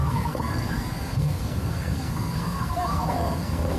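Short, squeaky animal chirps and warbles come and go, with a brief pulsed call near the end, over a steady low rumble of wind.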